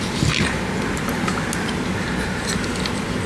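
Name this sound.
action figure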